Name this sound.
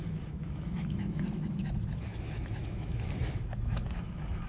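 footsteps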